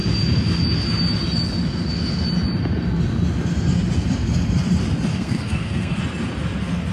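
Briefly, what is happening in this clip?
Empty TTX double-stack well cars of a BNSF freight train rolling past close by: a loud, steady rumble of steel wheels on rail.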